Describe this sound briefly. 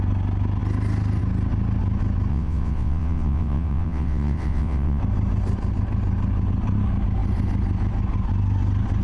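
Benelli TRK 502X's parallel-twin motorcycle engine running steadily at an even, unchanging pitch.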